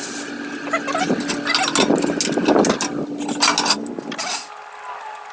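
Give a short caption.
Clicks and knocks of sheet metal being handled and clamped.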